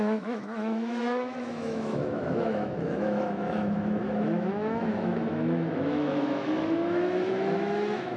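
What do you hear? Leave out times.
Racing car engines at full throttle on a hillclimb, each rising in pitch and dropping sharply at gear changes.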